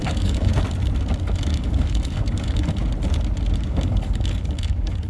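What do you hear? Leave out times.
Car driving on a rough gravel dirt track, heard from inside the cabin: a steady low rumble of engine and tyres, with many scattered small ticks on the body.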